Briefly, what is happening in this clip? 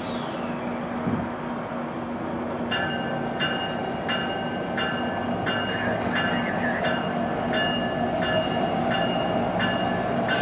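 GO Transit commuter train hauled by an MPI MP40PH-3C diesel locomotive running at low speed.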